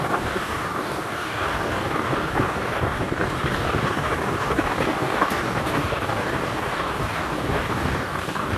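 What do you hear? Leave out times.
Rain falling on a moving car, mixed with engine and road noise, heard from inside the cabin as a steady hiss.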